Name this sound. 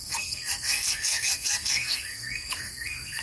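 bird chirps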